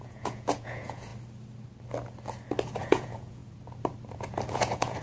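Cardboard box of a Google Cardboard V2 viewer being handled and pushed at by hand: faint scattered scrapes, rubs and taps of cardboard, the sharpest about three seconds in.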